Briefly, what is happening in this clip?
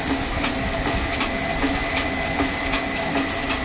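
Sheet-fed offset printing press running and feeding paper sheets.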